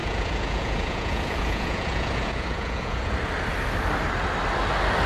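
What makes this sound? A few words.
traffic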